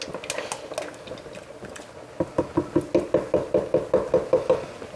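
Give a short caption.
Heavy whipping cream glugging out of a quart carton into a soup kettle.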